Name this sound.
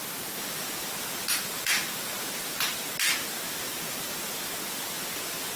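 hammer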